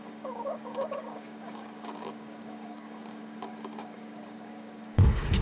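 Light scattered taps and scratchy ticks as fried takoyaki balls are set onto a ceramic plate, over a faint steady hum. About five seconds in, a sharp knock is followed by a louder low rumble.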